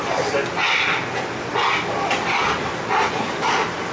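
Police dog on a leash panting: a run of short breathy puffs, about one every half second to second.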